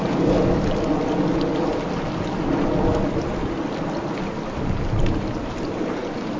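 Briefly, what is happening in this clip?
Small waves lapping and splashing gently at the water's edge.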